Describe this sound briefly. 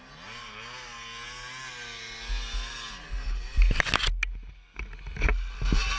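Sport quad (ATV) engine running as it is ridden over sand, its pitch rising and falling with the throttle, heard through a helmet-mounted camera.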